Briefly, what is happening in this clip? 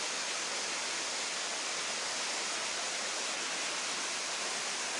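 Waterfall pouring down a rock face onto rocks: a loud, steady rush of falling water that does not change.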